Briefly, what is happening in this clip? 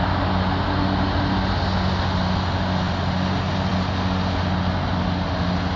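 Caterpillar crawler bulldozer's diesel engine running steadily as the machine pushes a blade of dirt.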